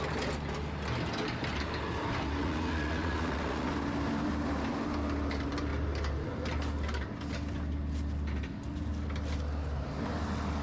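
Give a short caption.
Bobcat mini excavator's diesel engine running steadily as the machine works and tracks, with scattered knocks and clanks over the engine hum.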